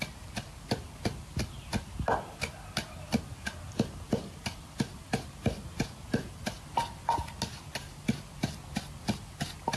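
Wooden pestle pounding in a wooden mortar, grinding chilli salt: faint, even knocks at about three a second.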